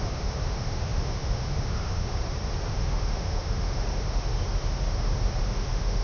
Ascolto il tuo cuore, città, I listen to your heart, city. Several chapters **SCROLL DOWN FOR ALL RECORDINGS** - Terrace August 19th afternoon in the time of COVID19 Soundscape
"Terrace August 19th afternoon in the time of COVID19" Soundscape
Chapter CXXVI of Ascolto il tuo cuore, città. I listen to your heart, city
Wednesday, August 19th, 2020. Fixed position on an internal terrace at San Salvario district Turin five months and nine days after the first soundwalk (March 10th) during the night of closure by the law of all the public places due to the epidemic of COVID19.
Start at 2:35 p.m. end at 3:15 p.m. duration of recording 40'00''
Go to Chapter CXXIV for similar situation.